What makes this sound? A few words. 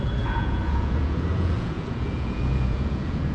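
background rumble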